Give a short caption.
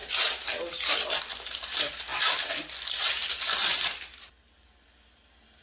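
Plastic wrapper of a store-bought rolled pie crust crinkling and tearing as it is pulled open by hand.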